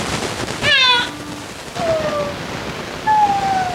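Infant crying: a short, loud cry about a second in, a brief falling wail at about two seconds, and a longer wail that slides down in pitch near the end.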